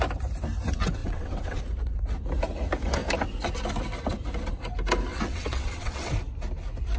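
Wires and cables being tucked into the empty stereo opening of a Chevrolet Silverado's plastic dash: irregular light scrapes, rustles and clicks as the cables and plastic parts are handled.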